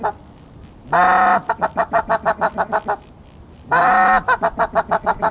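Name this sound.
goose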